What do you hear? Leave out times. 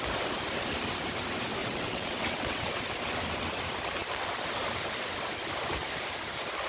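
Heavy hurricane rain pouring steadily, with wind blowing through it.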